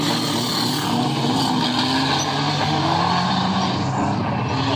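Engines of several banger-racing cars running hard as they come round a bend of a dirt oval, their notes rising and falling over a steady wash of noise.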